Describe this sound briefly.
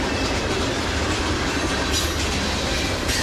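Freight train of tank cars and boxcars rolling past at close range: steady rumble of wheels on rail, with clickety-clack over the rail joints and a faint wheel squeal.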